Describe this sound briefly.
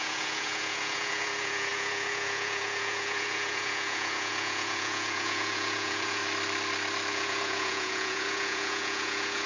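Ronix jigsaw running steadily as its blade cuts a curved line through a wooden board: a constant motor tone over the rasp of the blade in the wood.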